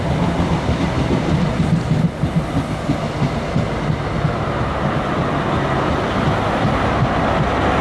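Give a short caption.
A passenger train runs past a station platform, its wheels clicking over the rail joints.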